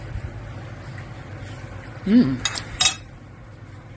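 A metal knife clinking twice against a plate, about a third of a second apart, while a bacon-wrapped meat-and-onion ring is cut. Just before the clinks comes a short hummed voice sound that rises and falls, over a steady low hum.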